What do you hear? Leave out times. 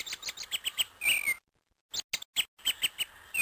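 Birds chirping: a short recording of bird calls.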